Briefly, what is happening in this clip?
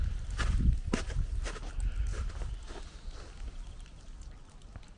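Footsteps in snow: a string of irregular short crunches and clicks.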